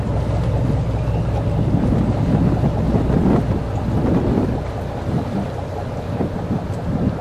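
Twin-diesel aluminum speedboat running at high speed. Heavy wind buffets the microphone over a loud, rumbling mix of engine and water noise.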